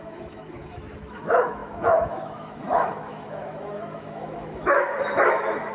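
Small dogs barking: three single barks spaced about half a second to a second apart, then two quick barks close together near the end.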